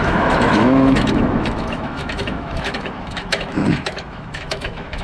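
Hydraulic floor jack worked by its long handle under a trailer, with a run of irregular metallic clicks from the pump and handle.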